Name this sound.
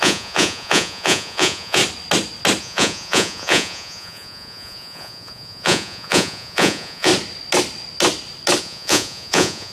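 hammer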